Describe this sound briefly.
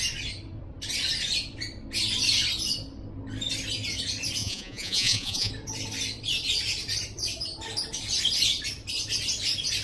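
Lovebird ngekek: a long, rapid, nearly unbroken stream of high-pitched chattering.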